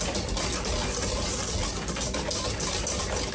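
Wire whisk beating a runny batter in a stainless steel mixing bowl: a fast, steady clicking and scraping of the wires against the metal.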